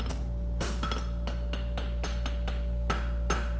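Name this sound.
hammer on anvil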